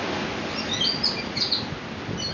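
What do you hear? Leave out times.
Sea waves washing against a rocky shoreline, with wind on the microphone.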